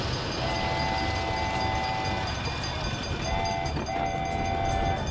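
Miniature railway train running along its track with a steady rumble and light wheel clicks, while a horn sounds three times: a long blast about half a second in, a short toot, then a longer blast near the end. The horn plays two close notes together.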